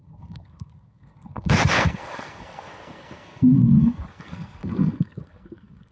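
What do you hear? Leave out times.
Muffled underwater sloshing and gurgling of water moving around a submerged phone's microphone, coming in uneven surges with swimming strokes.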